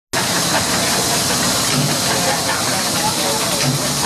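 Steady hiss of steam from a riveted stationary steam boiler and engine.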